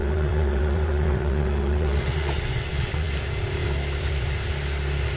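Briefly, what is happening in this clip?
Yamaha 25 hp outboard motor starting after a few knocks.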